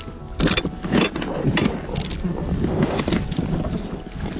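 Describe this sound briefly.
Wind rumbling on the microphone over choppy lake water, with several sharp splashes as a small hooked fish thrashes at the surface.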